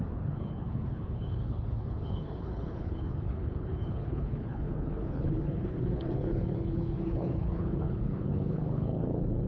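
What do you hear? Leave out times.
Motorcycle engine accelerating in traffic.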